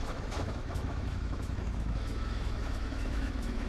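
Adventure motorcycle riding along a gravel dirt road, heard from the bike itself. The engine runs steadily under a heavy low rumble of wind and tyre noise, with a few faint clicks from the loose surface.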